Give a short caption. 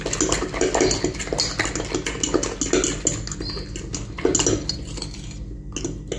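A utensil beating raw eggs and oats in a glass bowl: rapid clinking and scraping against the glass, stopping briefly a few times.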